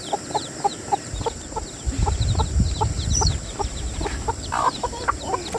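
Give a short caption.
Chickens clucking.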